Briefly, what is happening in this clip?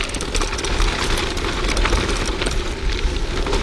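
Mountain bike rolling over a rough dirt singletrack, its frame and parts rattling and clicking quickly over the bumps along with the noise of the tyres on the dirt.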